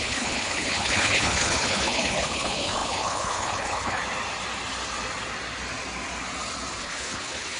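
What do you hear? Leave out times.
Cars passing one after another on a rain-soaked road, their tyres hissing through the water on the asphalt, each pass swelling and fading over a steady background wash.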